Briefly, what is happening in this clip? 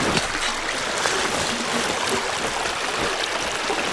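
A small creek running through an opening in its snow and ice cover: a steady rush of flowing water, with a few short clicks.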